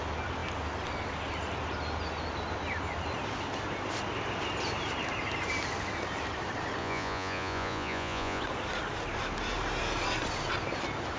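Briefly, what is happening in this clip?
Water sounds with birds chirping now and then.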